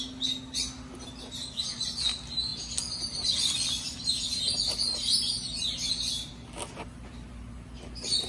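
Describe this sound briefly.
Giant tortoise eating dry pellets from a feed tub: scattered short crunches and clicks as she bites and chews.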